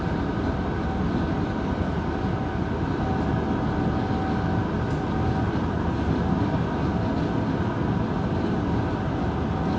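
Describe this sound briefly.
Electric express train running at about 110 km/h, heard from the driving cab: steady rolling and rail noise with a constant whine.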